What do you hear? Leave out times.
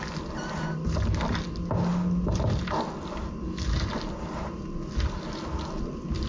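Salad dressed with tahini sauce being tossed with a utensil in a stainless steel bowl: wet squelching of leaves and chickpeas with irregular clicks and taps of the utensil against the metal.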